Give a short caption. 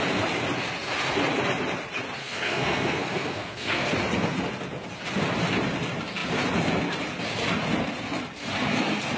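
A front-loading washing machine spins with a large stone in its drum. The stone hammers and rattles around inside in a steady loud clatter of repeated heavy bangs as the machine shakes itself apart.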